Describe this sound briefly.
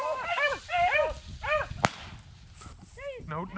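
A pack of beagles baying while running a cottontail rabbit's track, in full cry.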